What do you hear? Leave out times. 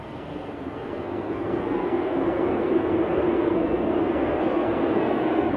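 Jet airliner passing.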